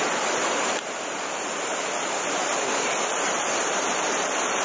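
Steady rushing water of a stream inflow, with a sudden dip in level about a second in that recovers gradually.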